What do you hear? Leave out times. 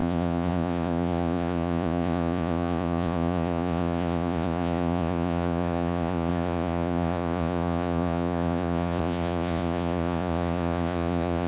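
Heritage diesel train running along the line: a steady rumble of wheels on rails with some clickety-clack and small clicks.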